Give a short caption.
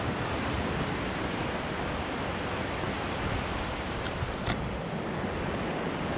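Sea surf breaking on a beach, mixed with wind buffeting the microphone.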